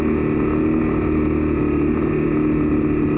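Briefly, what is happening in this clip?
Honda CB300F's single-cylinder engine running at a steady cruising speed, its pitch holding nearly constant.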